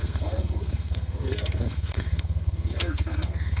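A motor vehicle's engine idling close by: a steady low rumble with rapid, even pulses. Faint voices talk over it.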